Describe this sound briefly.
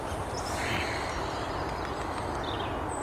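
Steady outdoor background noise with a few short, high bird chirps scattered through it.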